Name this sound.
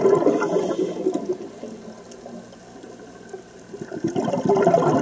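water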